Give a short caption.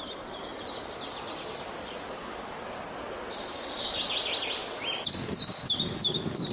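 Small songbirds singing in rapid, repeated high trills over a soft, steady rush of river water.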